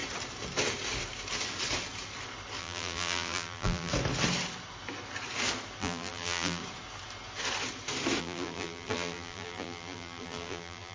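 Tissue paper rustling and crinkling in irregular handfuls as it is folded back from around a pair of sneakers in a cardboard shoebox, with a dull bump of the box about three and a half seconds in. The rustling dies down to light handling noise for the last few seconds.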